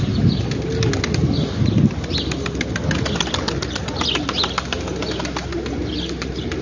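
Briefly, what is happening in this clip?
A flock of Van tumbler pigeons cooing on the ground, with wings flapping and clapping as birds take off.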